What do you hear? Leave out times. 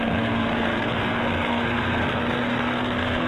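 Hillman Imp race car's rear-mounted four-cylinder engine heard from inside the cabin, running loud and steady at high revs. The pitch dips briefly a few times as the revs drop and pick up again.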